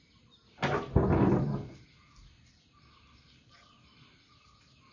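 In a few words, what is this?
bird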